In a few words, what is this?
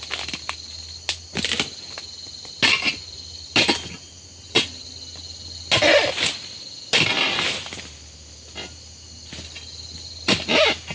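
harvesting tool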